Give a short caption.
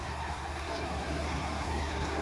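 Diesel engines of a crawler bulldozer and dump trucks running steadily.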